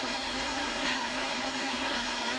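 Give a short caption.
Steady whirring hum of a motor-driven shop machine running at a constant pitch.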